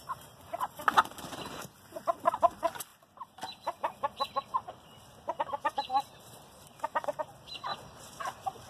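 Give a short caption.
Rhode Island Red chickens clucking in quick runs of short notes.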